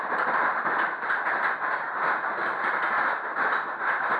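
Ghost train ride car rattling and clattering along its track, with a continuous run of small clicks and knocks.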